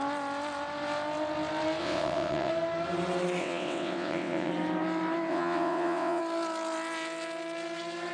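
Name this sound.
car engine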